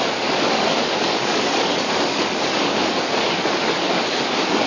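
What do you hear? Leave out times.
Swollen river rushing over rocky rapids, a steady sound of white water running high after rain.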